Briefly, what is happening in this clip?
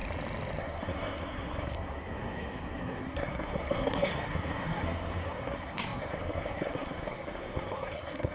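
Framelock folding knife being handled: the blade snapping open and shut against its detent and lock, about half a dozen sharp metallic clicks spread out.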